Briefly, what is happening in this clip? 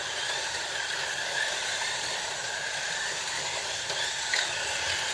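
Several Scalextric slot cars lapping a plastic track: a steady, faint whir of their small electric motors and tyres, with a few light ticks.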